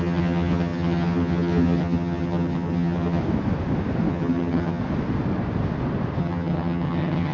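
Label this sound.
car road noise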